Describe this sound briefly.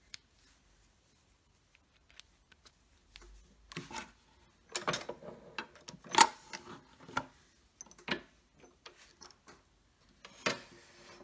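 Scattered metal clicks, clunks and scrapes as a pen blank with turn-between-centers bushings is mounted on a wood lathe, between the headstock dead center and the tailstock live center.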